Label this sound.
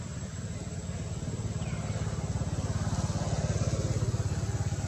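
vehicle engine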